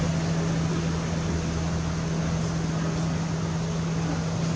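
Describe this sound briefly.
A steady low machine hum over a constant hiss of background noise, unchanging throughout.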